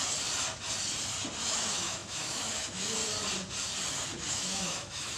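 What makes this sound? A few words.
sandpaper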